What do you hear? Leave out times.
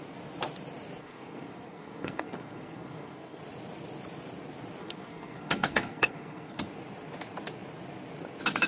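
Sporadic metallic clicks and clinks of hand tools and universal-joint parts handled at a steel bench vise.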